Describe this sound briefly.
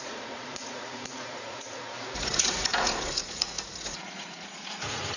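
Irregular sharp mechanical clicks and ratchet-like ticks over a steady hum, broken into abrupt segments.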